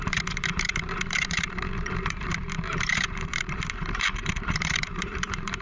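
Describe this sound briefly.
Steady rumble and constant rattling of a dog-drawn wheeled rig rolling fast over a rough dirt trail, heard through a handlebar-mounted action camera, with wind buffeting the microphone.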